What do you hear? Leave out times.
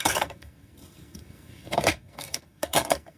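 Hard plastic toy food and toy dishes being handled and set down: irregular clusters of short clacks and clatters with quiet gaps between them.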